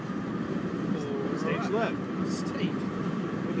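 Steady road and engine noise inside a moving car's cabin, a constant low rumble with hiss.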